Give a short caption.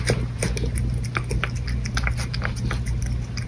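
A cat eating from a small bowl: faint, irregular chewing with many light clicks.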